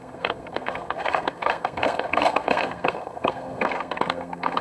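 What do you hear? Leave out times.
Loose camera mount rattling in quick, irregular clicks as the wearer moves.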